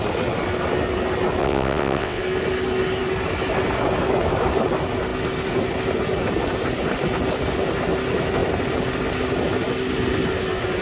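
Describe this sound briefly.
Motorboat engine running steadily while the boat is under way, a constant drone under a rush of water and wind noise.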